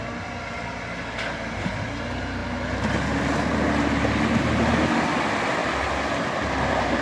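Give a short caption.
UAZ Patriot's engine running under load as the SUV drives through mud and a water-filled rut, tyres churning and splashing.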